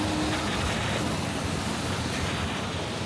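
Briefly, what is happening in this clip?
Steady city traffic noise.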